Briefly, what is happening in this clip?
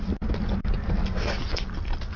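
Close-miked chewing and mouth sounds of someone eating braised pork knuckle: a run of short, irregular smacks and bites.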